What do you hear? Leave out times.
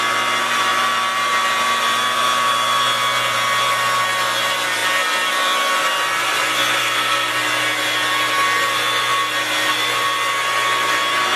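Electric rotary polisher running steadily with a soft black foam pad, buffing swirl mark remover compound into black car paint: an even motor whine over the hiss of the pad rubbing the panel.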